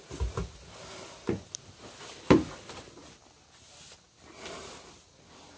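A few dull thumps and rustling as someone moves about on a wooden loft floor, the loudest thump about two seconds in.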